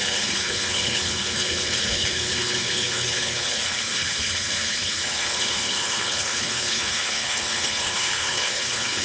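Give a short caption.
CNC lathe cutting a brass workpiece with a live rotary tool: a loud, steady cutting noise with a high hiss and steady whines.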